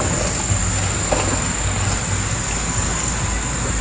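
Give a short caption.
Insects trilling in one steady high-pitched tone.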